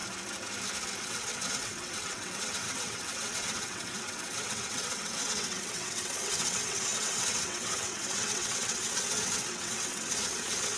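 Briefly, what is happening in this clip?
Merkur metal construction-set model of a single-cylinder diesel engine running, its steel rocker arms, valve springs, pushrods and gears making a continuous rapid metallic clatter that stays steady throughout.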